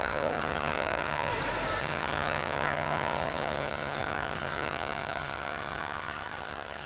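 Gymnasium crowd noise at a basketball game: many voices talking and calling at once, echoing in the hall and slowly getting quieter.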